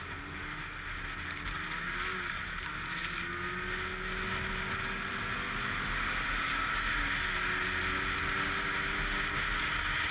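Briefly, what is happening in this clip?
Snowmobile engine running along a trail, its pitch rising and falling with the throttle over a steady rushing noise.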